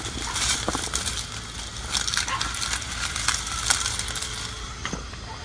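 Radio-controlled rock crawler clambering over stones and dry pine straw: its tyres give off scattered crunches, clicks and crackles.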